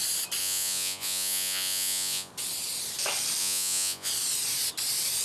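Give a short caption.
Aerosol can of clear shellac spraying onto wood: a steady hiss in long passes, broken by many brief pauses.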